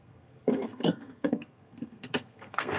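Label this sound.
wood lathe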